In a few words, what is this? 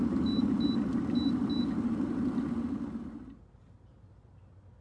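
pouring water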